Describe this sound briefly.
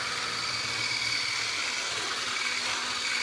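Electric hand mixer's motor running steadily with a whine, its wire whisk beaters whipping eggs into a thick foam in a bowl.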